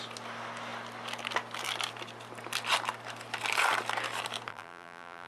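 Foil wrapper of a Topps Chrome baseball card pack crinkling and tearing as the pack is opened and the cards pulled out, in several short bursts, the loudest a little before three and a half seconds in.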